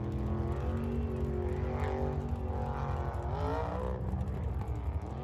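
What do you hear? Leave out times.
Drag racing car engines running loudly at the starting line, the revs rising and falling in swells, as a race car launches down the strip.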